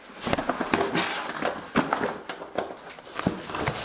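Stiff plastic Ditra underlayment membrane rustling and crackling as it is handled and bent, with many irregular clicks and snaps.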